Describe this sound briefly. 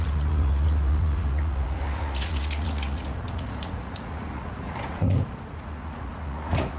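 Water gushing and splashing out of a tipped blue plastic drum.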